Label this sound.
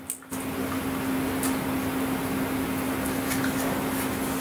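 tape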